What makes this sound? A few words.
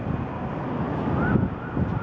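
siren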